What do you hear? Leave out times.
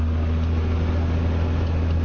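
Cessna 185 Skywagon floatplane's six-cylinder piston engine and propeller running at a steady, even drone, heard from inside the cabin while the plane moves on the water.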